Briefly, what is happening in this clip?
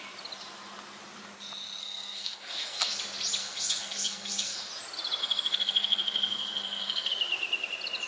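Songbirds singing.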